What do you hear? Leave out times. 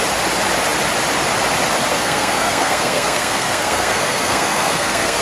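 Mountain stream rushing over rocks and through small rapids.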